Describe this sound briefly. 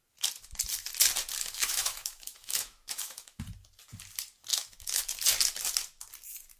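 Donruss 2021 Baseball card-pack wrappers being torn open and crinkled in a run of scratchy rustles.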